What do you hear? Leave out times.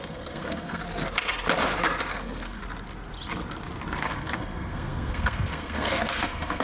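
Skateboard wheels rolling on asphalt, broken again and again by the sharp pops and clacks of the deck being kicked into flip tricks and slapping back down on the road.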